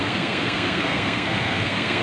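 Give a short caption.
Steady rushing of a waterfall: an even, unbroken wash of falling water.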